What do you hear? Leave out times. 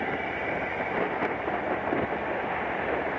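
Steady wind rush on the microphone of a camera on a moving BMW F700GS motorcycle, with the bike's parallel-twin engine running underneath.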